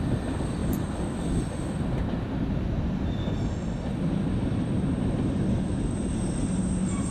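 Freight train cars rolling along the tracks: a steady rumble.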